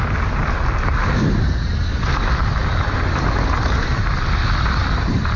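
Wind rushing over the camera microphone and mountain-bike tyres rolling over moist dirt on a fast trail descent, a steady noise with no clear tones.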